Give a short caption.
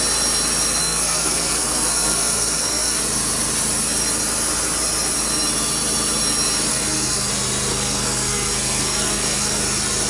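Wood-Mizer LT35 portable band sawmill running steadily, its engine driving the band blade through a Douglas fir log.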